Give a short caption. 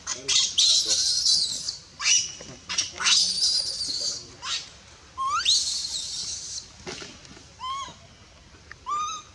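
Baby long-tailed macaque crying in distress: repeated high-pitched screams, many sweeping sharply upward in pitch, one after another with short gaps between.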